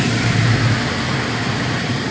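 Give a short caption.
Mercedes-Benz C63 AMG's 6.2-litre V8, fitted with long-tube headers and a 3-inch custom cat-back exhaust, coasting down after a full-throttle dyno pull.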